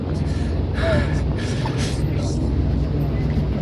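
Outdoor ambience: a steady low hum with a few short, breathy rushes of noise about a second in and again around two seconds.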